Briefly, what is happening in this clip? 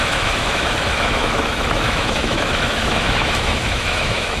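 Mountain bike descending a loose volcanic gravel trail: steady noise of tyres rolling over the grit, mixed with wind rushing over the camera microphone.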